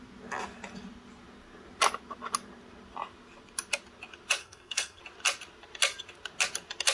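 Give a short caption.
Sharp little plastic clicks from a model railway coach being handled in the fingers. A few scattered clicks come first.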